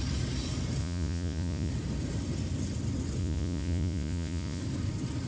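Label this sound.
freight train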